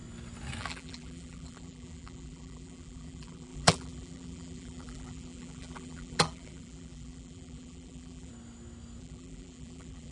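Two sharp plastic clicks, about two and a half seconds apart, as a motorcycle headlight housing and its rubber bulb boots are handled. Under them run a steady low hum and a thin, high, constant insect trill.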